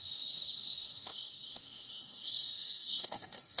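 Steady high-pitched insect chorus with a fine pulsing texture and a few faint clicks, cutting off abruptly a little over three seconds in.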